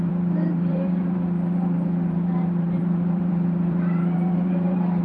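A steady low machine hum that holds one pitch without change, with faint voices in the background.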